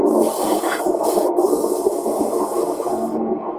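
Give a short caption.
Gravity-feed paint spray gun hissing in bursts as its trigger is pulled and released, spraying paint onto a model wagon body.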